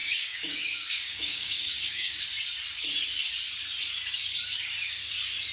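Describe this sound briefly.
Many caged small birds, budgerigars among them, chirping all together in a dense, unbroken chatter.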